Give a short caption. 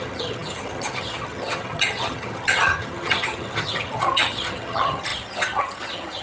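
Fork clinking and scraping on a ceramic plate, with close-up chewing and lip-smacking mouth sounds of someone eating spaghetti. A faint steady hum sits underneath.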